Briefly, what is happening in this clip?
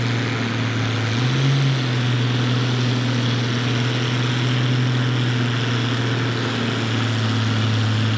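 Allis-Chalmers farm tractor engine pulling a weight-transfer sled under full load.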